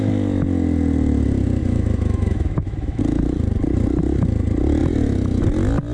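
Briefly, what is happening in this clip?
Dirt bike engine, heard close up from a camera on the bike, revving up and dropping back again and again as it accelerates and shifts while riding across rough ground.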